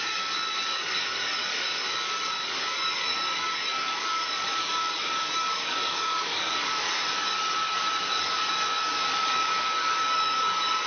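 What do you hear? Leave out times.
Handheld hair dryer running steadily: the rush of air with a high, constant motor whine over it.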